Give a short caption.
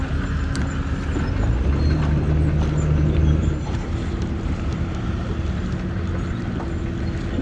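Boat motor running steadily with wind on the microphone.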